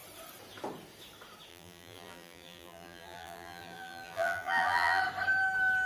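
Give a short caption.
Rooster crowing several times.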